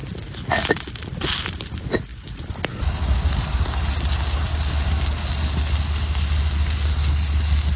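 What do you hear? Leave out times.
Wood fire crackling quietly under a clay pot of beans being stirred with a wooden spoon.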